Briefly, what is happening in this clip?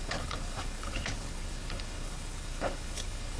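Plastic tape reels clicking and knocking as they are fitted onto the spindles of a Saturn 202-2 reel-to-reel tape recorder.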